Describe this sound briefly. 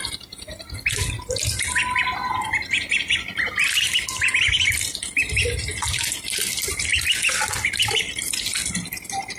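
Domestic ducklings dabbling their bills in a shallow tub of water: soft, faint splashing and dripping, with a few quiet peeps.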